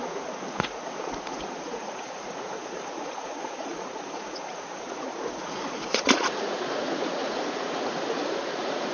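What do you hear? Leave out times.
Shallow, rocky mountain creek running, a steady rush of water over stones.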